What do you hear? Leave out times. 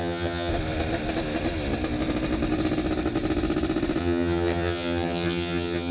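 Dirt bike engine running hard, heard from on board the moving bike, its revs rising and falling several times as the rider works the throttle.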